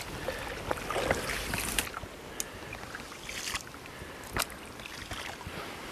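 Oars of an inflatable boat rowing through shallow water: irregular splashes and knocks of the oar strokes over a soft rustling wash.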